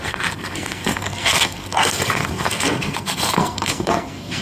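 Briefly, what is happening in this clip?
Cardboard carton of Citro-Soda granules being opened and handled.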